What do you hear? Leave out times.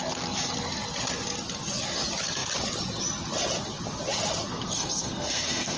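Redcat Gen7 RC rock crawler's electric motor whining faintly as the truck crawls up over boulders, with a few sharp clicks and knocks of its tyres and chassis on the rock.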